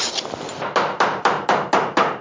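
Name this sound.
wood scraping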